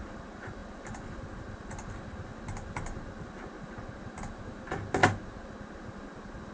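A few scattered clicks of a computer mouse and keyboard, the loudest about five seconds in, over a steady hiss.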